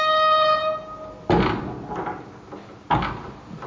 Bockenheim, Frankfurt am Main, Deutschland - frankfurt, fair, hall 9, singing door
Inside hall 9 on the studio floor. The sound of a door.
Frankfurt, Germany